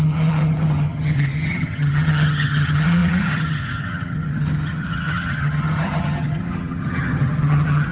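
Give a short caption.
Citroën AX race car's small four-cylinder engine revving up and falling back again and again as it drifts through the bends, with tyres squealing and skidding in long stretches.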